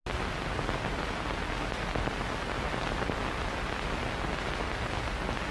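Steady hiss and faint crackle of an old film soundtrack, with no other sound. It cuts in abruptly about a quarter second in, with a few small ticks scattered through it.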